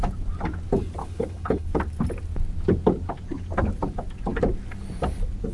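Small waves lapping and slapping against the hull of a fishing boat in short, irregular splashes, over a steady low rumble of wind on the microphone.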